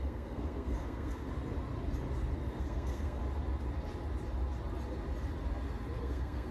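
Sydney light rail tram running along the street track, a steady low rumble under the general city street noise.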